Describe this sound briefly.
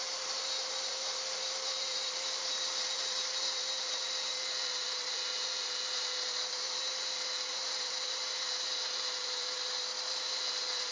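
Angle grinder running continuously, its disc grinding the heads off the steel rivets of a motorcycle drive-chain link: a steady motor whine over a hissing grind.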